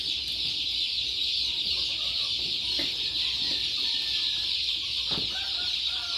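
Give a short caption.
A brooder full of chicks peeping without pause, many high chirps overlapping into one steady chorus. A few short knocks sound as the brooder is handled.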